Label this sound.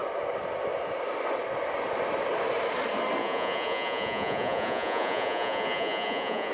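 train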